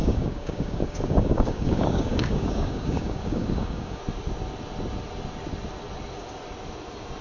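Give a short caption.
Wind buffeting the microphone, an uneven low rumble.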